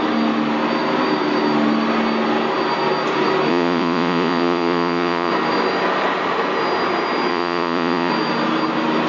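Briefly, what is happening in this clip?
Sanitaire SC679J commercial upright vacuum, fitted with a Vibra-Groomer II brush roll, running steadily as it is pushed back and forth over carpet. Its rushing airflow carries a thin high whine, and a lower hum shifts in pitch with the strokes.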